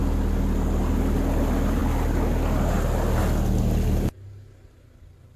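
ATV engine running steadily as it wades through water on a flooded bog track, with water swishing around the machine. The sound cuts off abruptly about four seconds in.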